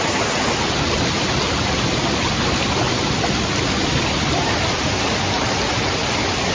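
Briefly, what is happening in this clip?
Steady rush of the River Trevillet's running water, an even hiss with no separate splashes or drops standing out.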